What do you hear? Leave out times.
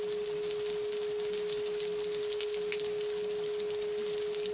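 A steady pure tone a little under 500 Hz, held unchanged, over a faint rain-like crackle and a faint wavering murmur lower down.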